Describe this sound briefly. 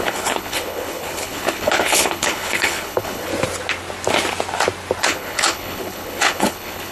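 Pages of a handmade tea-infused paper journal being leafed through and handled: a run of short, irregular papery rustles and flicks with small clicks.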